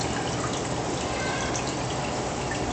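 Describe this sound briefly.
Steady trickle of aquarium water with small drips and a few faint ticks.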